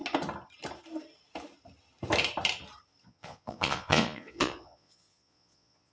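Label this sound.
pressure cooker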